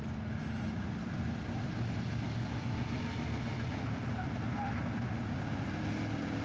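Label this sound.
pickup truck engine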